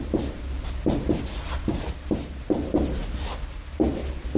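Marker writing on a whiteboard: a quick, irregular series of short strokes and taps as characters are written.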